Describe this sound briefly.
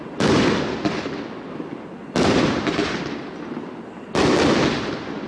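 A 1.2-inch 36-shot cake firework firing its peony shells one after another, a series of sharp bangs each trailing off in an echo.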